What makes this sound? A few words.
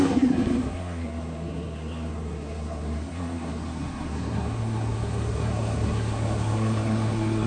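car engine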